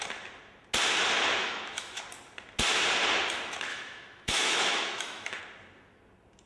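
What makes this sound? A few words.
cap gun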